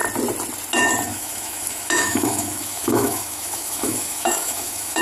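Wooden spatula stirring small sausages in a pan, knocking and scraping against the pan about once a second, seven strokes in all.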